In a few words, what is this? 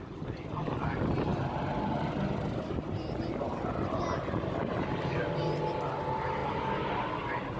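engine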